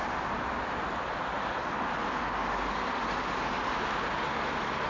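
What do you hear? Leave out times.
Road traffic.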